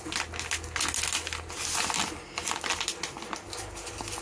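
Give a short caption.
A plastic bag of washing powder crinkling and rustling as hands handle it and measure the powder out with a plastic cap.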